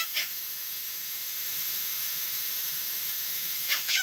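Quaker parrot giving a quick run of three or four short, high chirps at the start and another run of four near the end, over a steady hiss.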